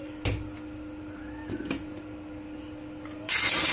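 A plastic mixer-grinder jar being handled over a faint steady hum. A sharp click comes about half a second in as the lid is unclipped, then a couple of faint knocks, then a loud, short clatter of hard pieces near the end.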